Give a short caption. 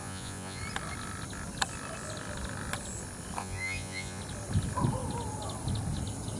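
Natural ambience of insects: a steady high-pitched buzz with rapid ticking trills, with a few short bird calls and occasional sharp clicks.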